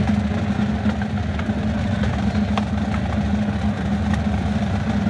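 Marching band brass with sousaphones holding one loud, sustained low chord, with a few sharp percussion hits over it.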